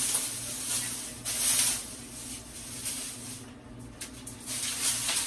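Rustling and handling noises in a few short bursts, the loudest about one and a half seconds in, over a steady low hum.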